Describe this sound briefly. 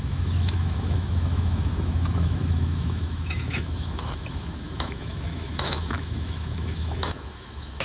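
A metal teaspoon scooping loose tea from a clay pot into a glass teapot, with scattered light clinks and taps of spoon on pot and glass.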